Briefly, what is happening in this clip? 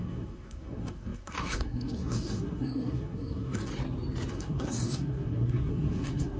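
Paper banknotes and a clear plastic sleeve rustling and crinkling as they are handled and flipped.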